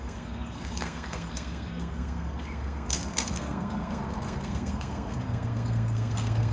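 A person eating crackers out of a plastic bag: a few sharp crunches and crinkles over a steady low background rumble.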